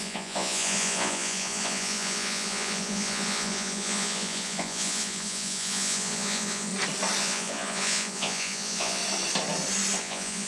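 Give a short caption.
Pressure washer jet spraying into a steel mixer hopper, washing out concrete residue: a steady hiss of water on metal.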